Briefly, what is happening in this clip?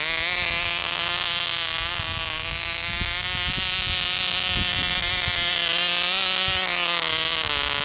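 Tiny Cox Pee Wee .020 two-stroke glow engine of a nitro RC model car running at high revs, a loud, high-pitched buzz. Its pitch dips and rises again several times as the car drives.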